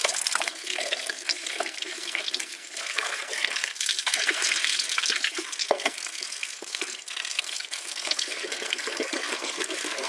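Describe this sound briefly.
Water from a village tap spout pouring steadily onto a concrete basin while potatoes are rinsed by hand in a steel bowl, with occasional clinks of the bowl.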